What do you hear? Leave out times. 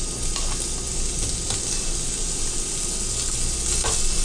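Sliced onion rings sizzling in hot oil in a stainless pan as they are laid in with metal tongs.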